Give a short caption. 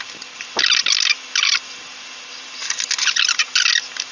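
Rustling handling noise in three bursts.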